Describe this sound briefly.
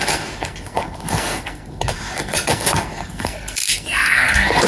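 Box cutter slicing through packing tape on a cardboard box, a run of irregular short scratchy cuts and clicks with tape tearing loose.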